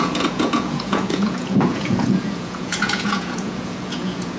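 Screw cap of an insulated steel water bottle clicking as it is twisted open, with one firmer knock about two seconds in, then a few soft clicks as he drinks from the bottle.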